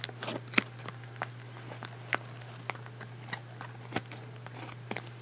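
Scissors snipping into a vacuum-sealed plastic bag: irregular small snips and clicks of the blades and plastic, over a steady low hum.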